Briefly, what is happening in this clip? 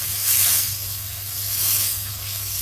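Airbrush spraying paint.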